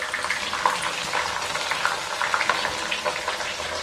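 Chopped onions frying in hot mustard oil in a steel kadhai, a steady sizzle full of small crackles, just after the onions have gone into the oil with garlic-ginger paste.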